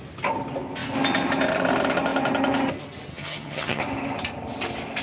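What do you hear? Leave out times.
Electric rebar bending machine running, its motor and gear-driven turntable humming under load as it bends a bundle of steel rebar.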